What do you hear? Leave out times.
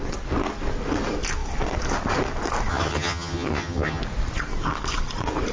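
Shaved ice being bitten and chewed by the spoonful: a continuous run of quick crackling crunches.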